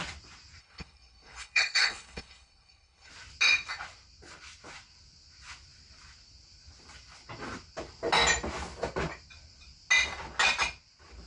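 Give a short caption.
Objects being handled and set down: a series of separate metallic clinks and knocks with short ringing.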